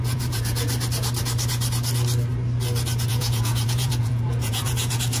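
Disc brake pad rubbed face-down on 220-grit wet-and-dry sandpaper in quick, even back-and-forth strokes, pausing briefly twice. The sanding scuffs the glazed, contaminated surface off the pad to cure disc brake squeal.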